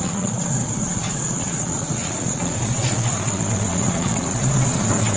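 A cricket trilling steadily on one high note, over faint scraping as a steel spatula stirs chicken pieces in a nonstick frying pan.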